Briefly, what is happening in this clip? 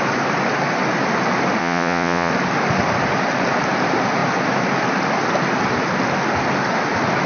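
Steady rush of water flowing over the rocks of a shallow creek.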